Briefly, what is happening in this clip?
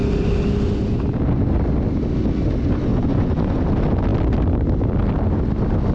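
Adventure motorcycle cruising at a steady speed on a sealed highway, its engine holding one even drone.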